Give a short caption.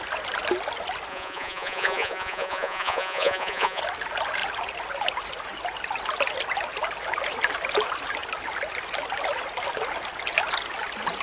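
Water trickling and splashing steadily into a koi pond from a small spout at its edge: an even, unbroken patter of many small splashes, light and without any deep rumble.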